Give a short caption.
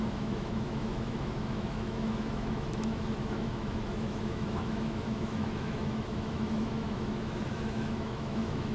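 Steady mechanical hum: an even hiss with a low steady tone underneath, and a few faint ticks.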